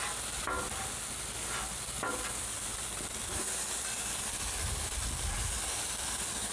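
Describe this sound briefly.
Thin shaved steak sizzling on a Char-Griller Flat Iron steel griddle at medium heat, with metal spatulas scraping and clacking against the griddle as the meat is chopped up and turned.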